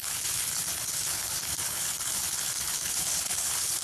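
Dry reed stalks burning on a wire grill over a roasting bird: a steady sizzling hiss with frequent sharp crackles and pops.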